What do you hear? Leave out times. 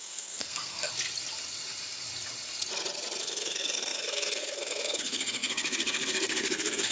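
Hand wire brush scrubbing the rusty steel blade of an antique masonry trowel with fast back-and-forth strokes, scouring off rust, in several long stretches broken by short quieter gaps. Before the first stretch there is a fainter hiss of foam fizzing on the blade.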